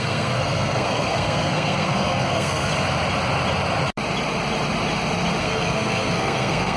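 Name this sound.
background noise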